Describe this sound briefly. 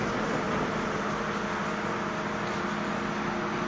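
Sawmill machinery running steadily with a constant hum, with no cut being made.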